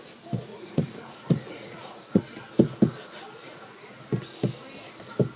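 A series of soft, short knocks at an uneven pace, about ten in all, some coming in quick pairs.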